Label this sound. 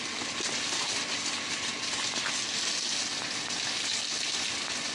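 garden hose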